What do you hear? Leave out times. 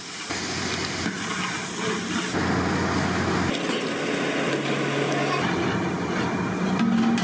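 Cooking sounds from a large aluminium pot across several quick cuts: a steady hiss of vegetables frying in oil and of steam.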